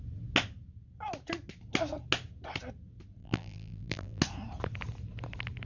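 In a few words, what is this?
clicks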